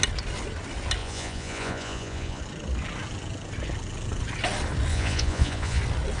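Walking noise picked up by a handheld phone: a low steady rumble with a few scattered sharp clicks and ticks at irregular times, as the walker goes over paving and out onto the street.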